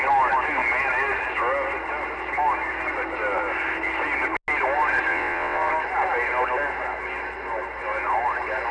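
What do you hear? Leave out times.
Receive audio from a Galaxy CB radio's speaker: faint, unintelligible voices of distant stations, thin and band-limited, mixed with static.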